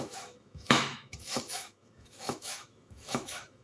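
Large kitchen knife chopping an onion on a wooden chopping board: about five separate strokes, a little under one a second, the loudest about a second in.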